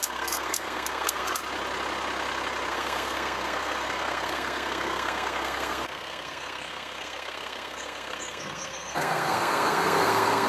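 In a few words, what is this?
truck engine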